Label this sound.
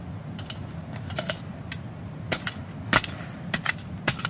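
impacts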